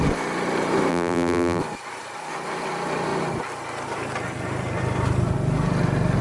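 Motorcycle engine running on the move. Its note drops about two seconds in, then builds again a little after three and a half seconds.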